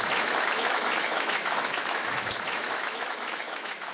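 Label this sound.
applause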